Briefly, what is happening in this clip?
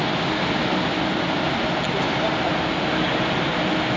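Steady indoor velodrome ambience during a track race: a constant hum under a haze of crowd murmur and faint voices.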